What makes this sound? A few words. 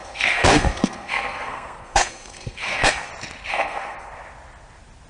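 rifle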